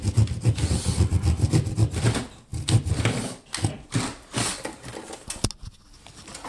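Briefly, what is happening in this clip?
Saw cutting a round speaker hole in ceiling drywall. A steady whine alternates with stretches of rhythmic rasping strokes, and the cutting ends in a run of irregular knocks.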